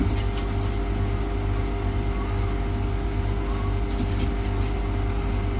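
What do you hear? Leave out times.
Ice machine running with water streaming over its stainless-steel freezing cylinder.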